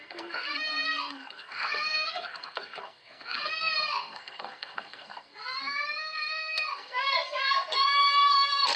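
A high voice singing in repeated rising-and-falling phrases, each about a second long, with a loud clatter about eight and a half seconds in.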